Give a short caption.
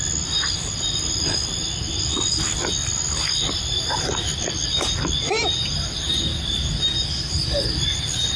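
Forest ambience: a steady high insect drone with scattered soft clicks and rustles in leaf litter.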